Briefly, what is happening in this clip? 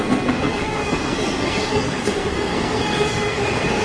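Freight cars of an intermodal container train rolling past at speed.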